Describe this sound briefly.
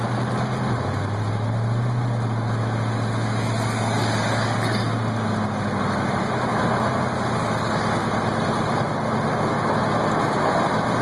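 Car cabin noise while driving on a wet highway: a steady hiss of tyres and road with the low hum of the engine, whose note shifts in pitch a couple of times.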